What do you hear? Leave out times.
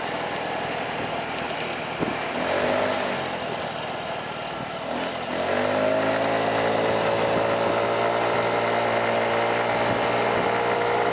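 Small motor scooter engine pulling away and running at speed.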